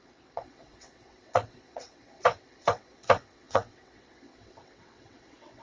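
A Chinese cleaver slicing a cucumber on a wooden cutting board: about eight sharp knocks of the blade on the board, roughly two a second, then a pause of about two seconds.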